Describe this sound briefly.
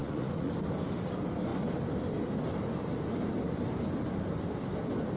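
Freight train of double-deck car-carrier wagons rolling past close by: a steady rumble of steel wheels on the rails, with a few sharper wheel clacks.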